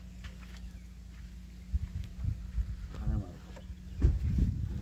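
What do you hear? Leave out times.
Low, indistinct voices of people working under a vehicle, with a few sharp clicks and knocks of hand work on the underbody, over a steady low rumble.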